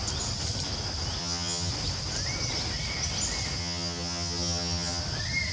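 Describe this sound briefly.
Insects droning steadily at a high pitch in tropical forest.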